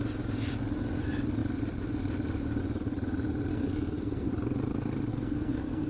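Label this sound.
motorcycle engine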